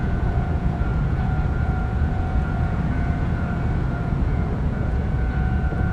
Haibin Rd., Tongxiao Township - Train traveling through
Near the railroad tracks, Train traveling through
Zoom H6 +Rode NT4
Tongxiao Township, Miaoli County, Taiwan, February 2017